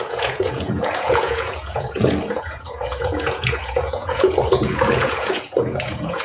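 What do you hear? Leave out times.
Hands swishing and squeezing leafy greens in a steel pot of water, water sloshing and splashing against the pot.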